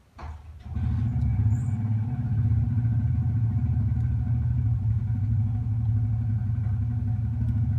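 A motor vehicle engine running steadily, a low hum with fast, even pulsing, starting about half a second in.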